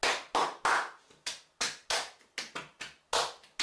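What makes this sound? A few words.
skin tapping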